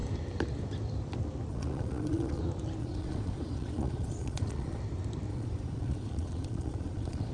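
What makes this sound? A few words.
wood fire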